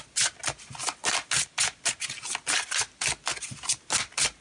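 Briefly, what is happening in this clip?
An oracle card deck being shuffled hand to hand.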